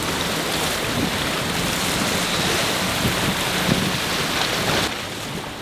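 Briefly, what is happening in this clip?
Outboard-powered center console boats running at speed through choppy inlet water: a low engine drone under the rush of wake, spray and chop, with wind buffeting the microphone.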